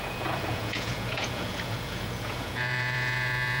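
A few faint small clicks of metal parts being handled, then about three seconds in a steady electric hum starts: the motor of a guitar-pickup coil-winding machine.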